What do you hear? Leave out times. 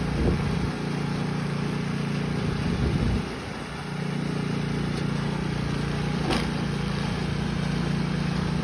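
Ariens track-drive two-stage snowblower engine running steadily as the auger and impeller throw snow.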